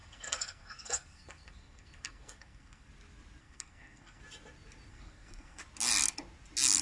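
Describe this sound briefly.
A plastic tarp rustles and crinkles as it is pulled off.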